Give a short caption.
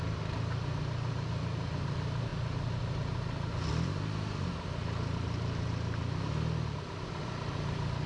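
Car engine and exhaust with road noise at a steady cruise, picked up close to the road by a camera on the tow hook: a low steady drone.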